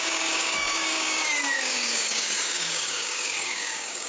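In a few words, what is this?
table saw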